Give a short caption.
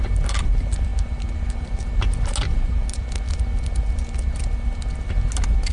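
Close-miked eating sounds: irregular sharp clicks and clinks of surf clam shells and chopsticks as the clams are picked apart by hand.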